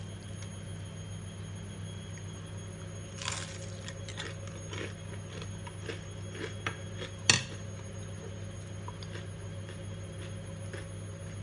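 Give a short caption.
Crispy battered fried spinach crunching and crackling.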